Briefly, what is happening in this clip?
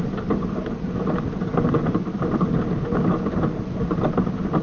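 Jeep Wrangler YJ driving slowly over a rough dirt trail: a steady engine drone under frequent irregular knocks and rattles from the body and the load on the hood, picked up close by a hood-mounted camera.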